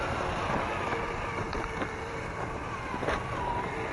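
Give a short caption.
Traxxas TRX-4 RC crawler's electric motor and gear drivetrain whining as it drives through snow, the pitch rising and falling with the throttle, with scattered clicks and knocks.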